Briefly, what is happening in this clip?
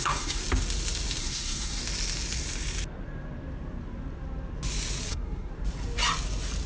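Sliced shallots, garlic, chilies and lemongrass sizzling in oil in a wok, stir-fried until half-cooked.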